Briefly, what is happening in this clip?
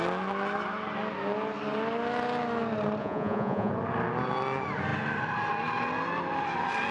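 Car drifting.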